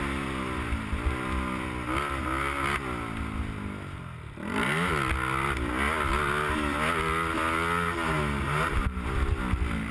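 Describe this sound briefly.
Honda TRX300EX quad's single-cylinder four-stroke engine at race pace, revving up and falling back over and over as the rider works the throttle and shifts.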